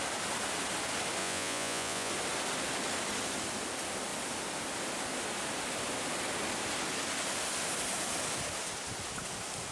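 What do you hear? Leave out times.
Sea surf breaking and washing up the sand and rocks at the shoreline.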